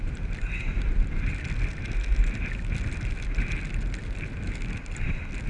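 Strong gusting wind buffeting the camera's microphone: a low rumble with a hissing layer that swells and eases with each gust, and scattered faint ticks.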